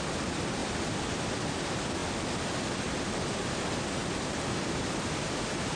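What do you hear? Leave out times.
Fast-flowing river with white water, rushing steadily as a dense, even noise.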